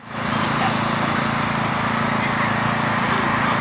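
Steady outdoor background of low hum and hiss with faint distant voices, and a couple of soft clicks near the end.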